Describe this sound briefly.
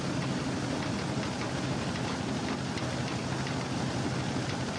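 A small tractor's engine running steadily, driving a corn sheller as cobs are fed in, with a continuous hissing rattle from the machine over the low engine hum.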